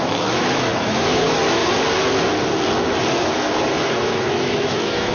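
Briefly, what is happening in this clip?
A pack of sprint car engines running as the field passes on a dirt oval.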